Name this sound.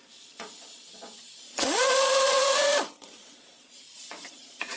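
air drill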